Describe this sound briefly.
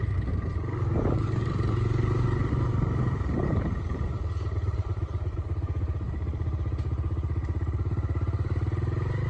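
Motorcycle engine running steadily while riding along a rough dirt road, heard from the bike itself.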